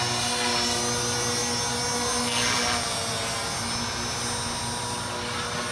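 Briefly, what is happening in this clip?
Align T-Rex 450 Pro electric RC helicopter in flight, its brushless motor and rotor whining steadily.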